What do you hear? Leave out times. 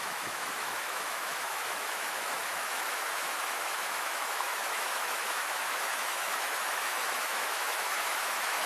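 River water flowing over a submerged concrete road crossing and spilling off its edge in a small cascade: a steady rushing that grows gradually louder.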